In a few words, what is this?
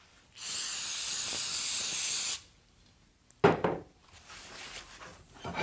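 aerosol spray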